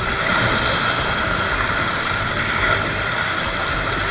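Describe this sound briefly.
Steady wind and choppy sea water at a rocky shore, with a faint steady mechanical hum running under it.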